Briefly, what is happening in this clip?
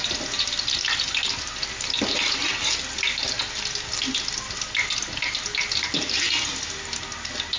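Okra frying in hot oil in an aluminium karahi, a steady crackling sizzle. A metal spoon scrapes and knocks against the pan several times as pieces are lifted out.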